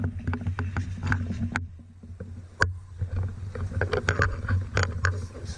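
Small dive boat's outboard motor idling with a steady low hum, over scattered knocks and clatter aboard; the hum drops for a moment about two seconds in.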